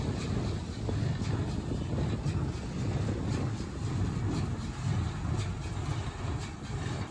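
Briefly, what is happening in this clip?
Tractor pulling a small square hay baler at work: the tractor engine runs steadily under the baler's knocking as it picks up hay and presses it into twine-tied bales.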